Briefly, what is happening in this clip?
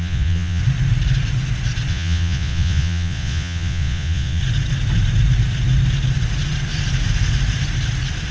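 A car driving along city streets: a steady low rumble of engine and road noise.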